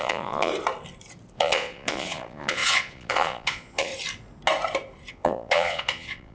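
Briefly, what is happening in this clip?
A spoon scraping and clinking against cookware as seasoned, par-cooked rice is spooned into a rice cooker pot of boiling water.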